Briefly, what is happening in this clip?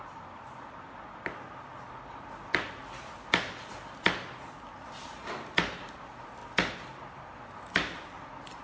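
Chef's knife slicing a green chili into rings on a plastic cutting board.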